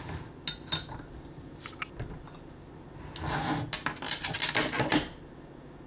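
Metal and glass clinks and taps as a beer bottle's crown cap is opened: a few scattered clicks, then a quick run of clinks about three and a half seconds in.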